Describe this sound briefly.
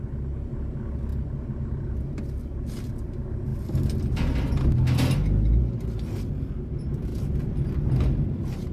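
Ford Verona's AP engine running and road rumble heard inside the cabin while creeping along in traffic.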